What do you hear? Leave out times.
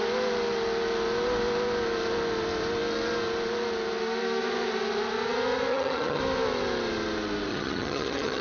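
The six brushless motors and propellers of a DIY 250 mm Y6 multirotor humming steadily in flight, heard up close from the craft. Their pitch shifts together with the throttle.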